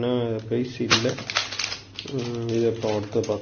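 A person's voice talking, with the crinkle and clicks of a clear plastic wrapper and a notebook being handled and set down around the middle.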